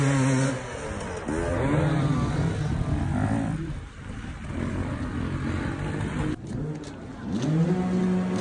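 Dirt bike engine revving in several swells, its pitch climbing and falling, then climbing and holding near the end.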